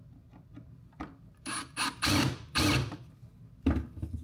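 A bracket being screwed onto a car headlight assembly by hand tool: scattered clicks, then a quick run of short ratcheting, scraping bursts in the middle, the two loudest close together, and a sharp click near the end.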